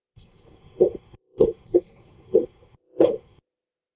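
Chalk knocking and scraping on a blackboard as letters and an arrow are written: about five short, faint knocks with a few brief high scratches between them.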